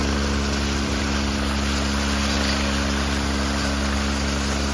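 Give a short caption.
Leonardo AW109SP helicopter running on the ground, its twin turbine engines whining over the turning rotor.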